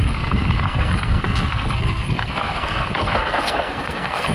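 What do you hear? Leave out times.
Mountain bike running down a rough enduro trail: tyres rolling and clattering over rocks and dirt, with the bike rattling over the bumps.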